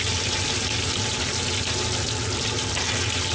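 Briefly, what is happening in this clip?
Small fish deep-frying in a shallow pan of oil, a steady sizzle throughout as the pieces are lifted out with a wire-mesh skimmer. The sizzle has settled to the quieter sound that signals the fish is cooked through.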